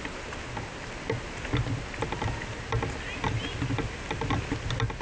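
Irregular knocks and rubbing from the handheld camera being moved and carried, starting about a second in, over a faint steady outdoor background.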